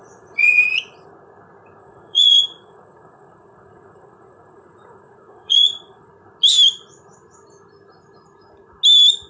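Indian ringneck parakeet giving seven short, high-pitched calls spaced one to three seconds apart, the first a slightly longer call that rises in pitch.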